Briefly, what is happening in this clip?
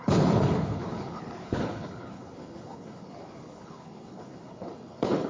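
Aerial firework shells bursting: four sharp bangs.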